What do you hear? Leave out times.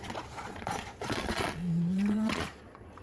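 Cardboard and plastic toy packaging being unpacked by hand: rustling, crinkling and tearing, with scattered clicks and knocks of plastic parts.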